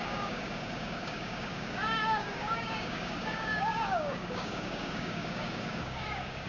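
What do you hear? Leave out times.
School bus engines idling in a steady low hum at the curb.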